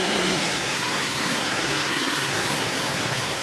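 A small engine running steadily, its pitch shifting a little, fading near the end, with one brief sharp knock just before the end.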